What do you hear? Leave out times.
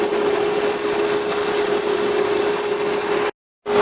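Harbor Freight 34706 wood lathe spinning a small olivewood bowl while a hand-held turning tool cuts its outside: an even hiss of cutting over a constant hum.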